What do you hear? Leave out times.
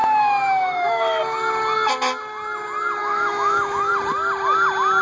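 Several fire truck sirens sounding at once as the apparatus passes.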